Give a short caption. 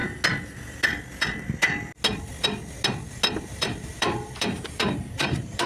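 Hand hammer beating on the steel of a Bharat Benz truck's lift-axle suspension while the axle bush is being replaced.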